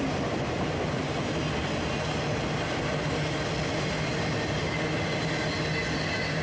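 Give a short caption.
Freight train of enclosed autorack cars rolling past at steady speed: a loud, even rumble of steel wheels on the rails.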